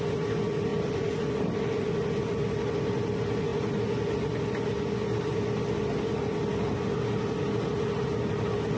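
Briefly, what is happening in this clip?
Barge-unloading conveyor running steadily under a load of cobblestones, a constant machine drone with a steady hum that never changes.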